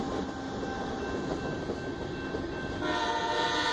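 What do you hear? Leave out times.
BNSF freight diesel locomotives sounding their air horn for a grade crossing.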